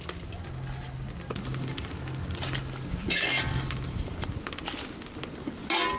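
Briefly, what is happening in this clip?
Metal spatula scraping and clinking against a metal wok and cooking pot as fried rice is scooped into simmering soup.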